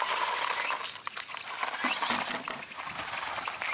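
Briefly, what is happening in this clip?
Toy-grade RC off-road buggy driving over gravel: its small electric motor whines, the pitch rising and falling with the throttle, while the tyres crunch and kick up loose stones in a steady clatter of small clicks.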